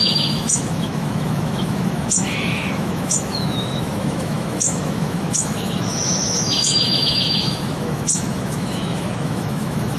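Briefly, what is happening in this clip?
Looped birdsong track.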